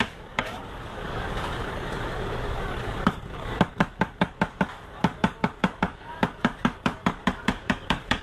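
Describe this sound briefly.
A large knife chopping bananas into slices on a plastic cutting board.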